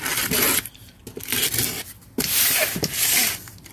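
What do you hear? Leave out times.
Knife cutting through the packaging on a pallet: a run of about four scraping, tearing strokes with short pauses between them.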